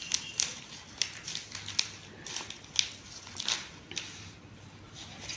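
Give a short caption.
A kitten scrabbling and pawing at a cloth tape measure against a cloth pillow and a plastic basket: scattered light scratches, rustles and clicks at an irregular pace, over a steady low hum.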